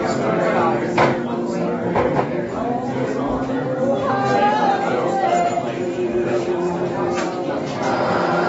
Lomas Blvd NE, Albuquerque, NM, USA - Humble Coffee - The Rush
Recorded with Tascam DR-40.